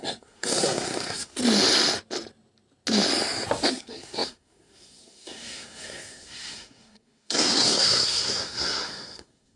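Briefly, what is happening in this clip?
A guinea pig sniffing and snuffling close to the microphone: a long run of short, breathy puffs broken by brief pauses, with a couple of sharp clicks.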